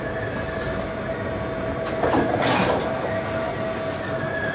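Train standing at the platform: a steady hum with a higher whine, and a short hiss of released air about two and a half seconds in.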